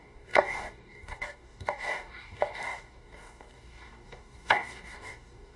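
Chef's knife slicing roasted poblano chiles into strips on a wooden cutting board: a few irregular knocks of the blade against the board, the sharpest about five seconds in.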